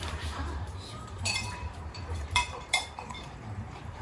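A small metal bowl clinking on concrete as a dog's muzzle knocks it: three short ringing clinks in the space of about a second and a half.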